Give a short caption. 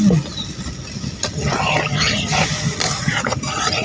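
Flat metal spatula stirring and scraping through pork curry in an iron wok, with a few sharp knocks against the pan, just after water has been added.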